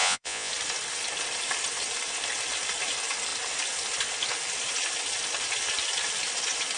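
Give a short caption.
Chicken wings deep-frying in a pot of hot oil: a loud, steady sizzle and bubbling.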